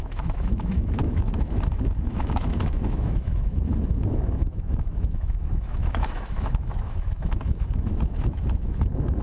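Wind rushing over a helmet-mounted microphone, with the irregular rattling and knocking of a mountain bike running fast down a rough dirt trail.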